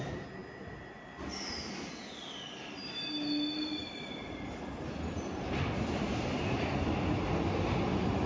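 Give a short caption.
Glasgow Subway train running along an underground station platform: a loud, steady rumble of wheels on rail with high wheel squeal.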